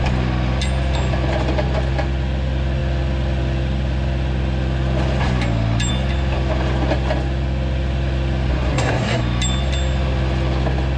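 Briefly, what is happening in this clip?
Vermeer CTX160 mini track loader's engine running steadily.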